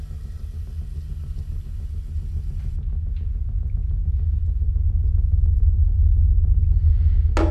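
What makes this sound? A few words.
music drone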